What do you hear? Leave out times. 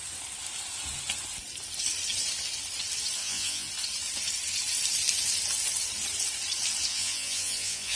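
Rice-flour-coated surmai (king mackerel) steaks sizzling as they shallow-fry in oil on a tawa, a fresh raw piece just laid into the hot oil.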